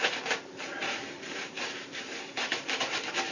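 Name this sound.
shaving brush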